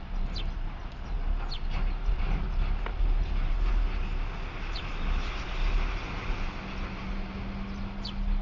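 Strong wind buffeting the microphone: a loud, gusting low rumble with a rushing haze over it and scattered light ticks. A steady low hum joins about six and a half seconds in.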